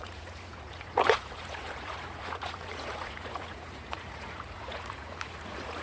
杉福漁港, Liuqiu Township - Tide and Wave
Small fishing port, Tide and Wave, Small beach
Zoom H2n MS+XY